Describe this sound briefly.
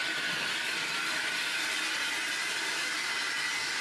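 A steam-hauled passenger train passing. Its wheels give a run of sharp knocks over the rail joints and pointwork.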